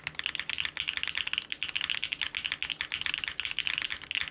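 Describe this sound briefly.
Continuous fast typing on a Sequence 65% custom mechanical keyboard with factory-lubed stock Wuque Aurora switches and PBT keycaps, O-ring mounted on an FR4 plate with polyfill inside.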